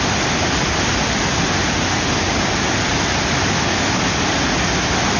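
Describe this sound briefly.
Waterfall cascading down a rock face into a plunge pool: a steady, unbroken rush of falling water.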